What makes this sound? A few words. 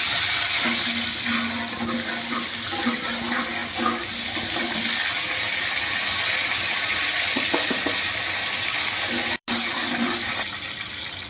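frying oil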